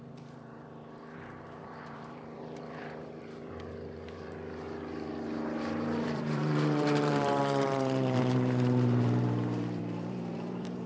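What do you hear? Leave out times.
Propeller airplane flying over.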